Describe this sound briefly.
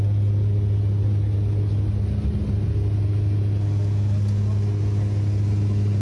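Turboprop airliner's propeller engines heard from inside the cabin: a loud, steady low drone with a constant pitch.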